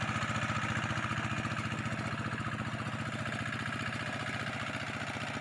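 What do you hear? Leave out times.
A two-wheel hand tractor's engine running steadily as it pulls a harrow through the mud of a flooded rice paddy.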